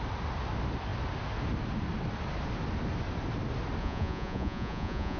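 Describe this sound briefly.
Steady rushing noise of a car driving on a wet road in the rain, with a deep rumble underneath.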